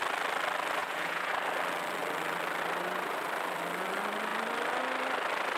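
Ford Escort rally car's Cosworth BDA four-cylinder engine at full throttle, its pitch climbing, dropping back and climbing again twice as it changes up through the gears, over a steady rushing noise.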